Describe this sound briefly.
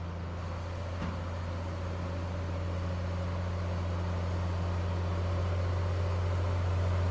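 Komatsu D53P bulldozer's diesel engine running hard and steady.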